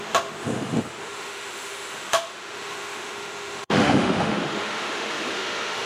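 Construction-site noise: a low rumble of machinery with two sharp metallic clanks, about half a second and two and a half seconds in. After an abrupt cut near four seconds, a louder, steady background noise of the site and wind.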